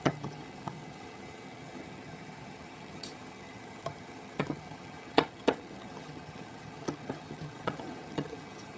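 Small screwdriver turning out tiny Phillips screws from an aluminium rail's end block: scattered light metallic clicks and ticks, about a dozen, loudest around the middle.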